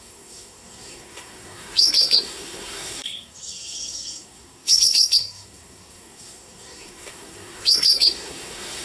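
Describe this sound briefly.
A caged siri-siri songbird calling.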